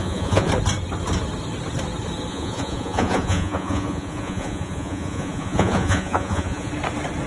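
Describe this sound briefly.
Tauler Printlam 52 sheet laminator running.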